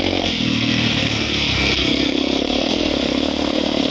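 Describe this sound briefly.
Motorcycle engine running under way, its pitch rising and falling with the throttle.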